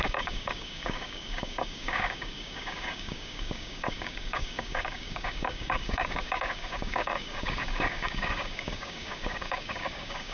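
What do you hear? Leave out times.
Mountain unicycle riding over a rough dirt trail: irregular clicks, knocks and rattles as the wheel and pedals go over bumps, with a faint steady high tone behind.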